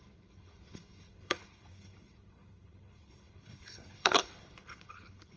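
Small clicks and knocks of the Shimano Di2 SM-BTR1 battery's plastic casing and cell holder being handled and set down on a workbench: a sharp tap about a second in and a louder clatter about four seconds in.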